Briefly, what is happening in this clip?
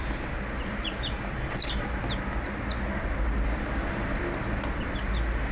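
Hens clucking, with many short high chirps scattered through it and a steady low rumble underneath.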